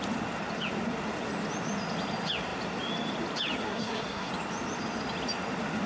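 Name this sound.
bird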